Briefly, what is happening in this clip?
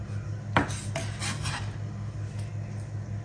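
Chef's knife chopping soft roasted green peppers on a wooden cutting board.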